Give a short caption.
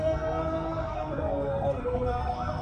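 Several vehicle sirens sounding at once, overlapping slow rising-and-falling wails.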